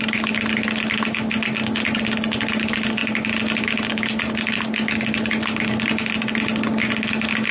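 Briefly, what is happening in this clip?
Fast, continuous typing on a Wind X mechanical keyboard with Gateron KS3 switches on a carbon fiber plate and GMK ABS keycaps: dense clacking keystrokes in a typing-sound test, over a faint steady low hum.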